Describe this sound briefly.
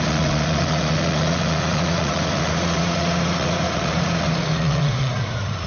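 Caterpillar D6N crawler dozer's 3126B six-cylinder diesel running steadily while parked.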